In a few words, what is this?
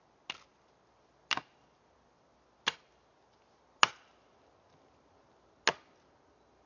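axe and saw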